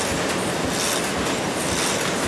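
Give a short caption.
Huatai HT1500P automatic die cutting and stripping machine running.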